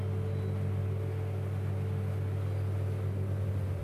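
Fishing boat's engine running steadily under way with a constant low hum, over the rushing wash of the churning wake.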